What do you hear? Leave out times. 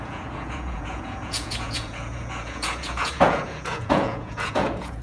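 Large dogs panting close by.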